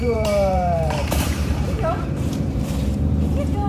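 A dog whining: several high whimpers, each sliding down in pitch, the longest in the first second. A short clink comes about a second in.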